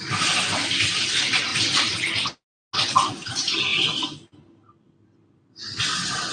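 Running water, in three spells that start and stop abruptly.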